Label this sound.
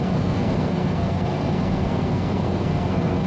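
machine drone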